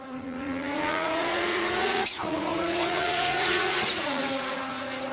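Car engine revving up hard, its pitch climbing and then dropping sharply twice, about two and four seconds in, as it shifts up, with a brief crack at the first shift; it then holds and eases off.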